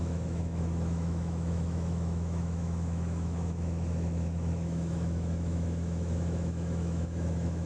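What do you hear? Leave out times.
A small propeller plane's engine and propeller droning steadily in flight, heard from inside the cockpit: a constant deep hum under an even rush of air noise.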